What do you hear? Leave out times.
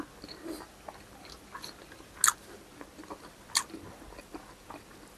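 Close-up sound of a man eating by hand: chewing.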